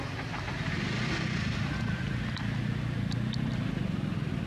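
Motor vehicle engine running steadily, a low hum, with a few short high ticks over it.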